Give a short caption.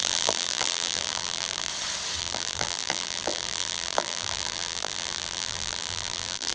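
Diced pork sizzling in hot oil in a wok, with a steady hiss and scattered short clicks as a wooden spoon stirs and scrapes the pieces around the pan.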